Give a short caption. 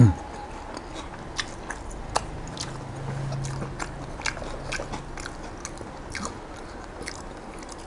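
Close-up chewing and biting of crisp fried tofu and fried meat pieces, with many small crunches and wet mouth sounds.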